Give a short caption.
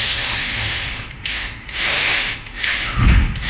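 Remote-control toy cockroach's small geared motor and leg mechanism running in many short stop-start runs as it is driven to crawl.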